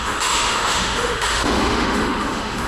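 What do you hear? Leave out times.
Table tennis rally: the celluloid-type ball clicking off paddles and table in an irregular series of sharp ticks.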